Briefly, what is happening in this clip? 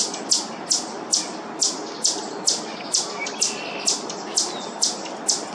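Wild birds calling: a few high, down-slurred calls and short buzzy calls.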